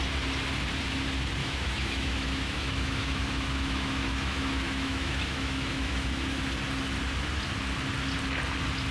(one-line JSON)
{"title": "Havelberg, Germany - ein motorboot faehrt vorbei", "date": "2016-09-11 16:05:00", "latitude": "52.80", "longitude": "12.20", "altitude": "26", "timezone": "Europe/Berlin"}